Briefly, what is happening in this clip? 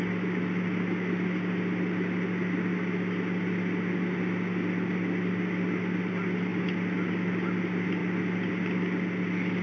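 A steady low mechanical hum at one constant pitch, unchanging in level.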